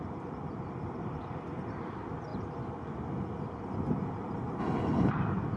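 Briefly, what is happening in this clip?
Steady low rumble of airport ambience.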